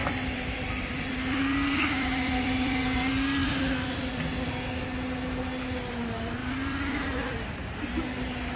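A machine motor running with a steady hum at one pitch, dipping briefly a couple of times as if under load, over a background hiss, while wet concrete is being spread on a roof slab.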